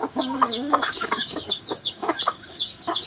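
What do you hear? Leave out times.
A flock of chickens pecking at feed: a constant stream of high, falling peeps with short clucks and calls in between, and sharp taps of beaks on the ground.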